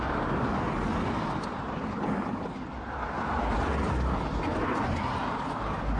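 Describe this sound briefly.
Road traffic passing.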